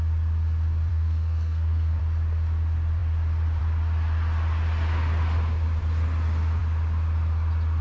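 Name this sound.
car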